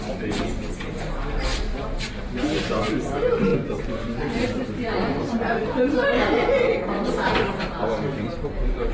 Apartment der Kunst, Munich - In the gallery
Walking in and outside the gallery space, Openning